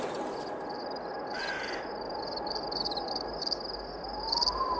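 A crow gives a harsh caw about one and a half seconds in, over a steady, pulsing high trill of insects. A faint rising-then-falling call sounds near the end.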